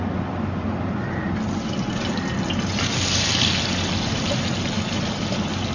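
Sliced onions sliding off a wooden board into hot coconut oil in a wide uruli and starting to sizzle. The sizzle builds about one and a half seconds in and is loudest about two and a half seconds in, over a low steady hum.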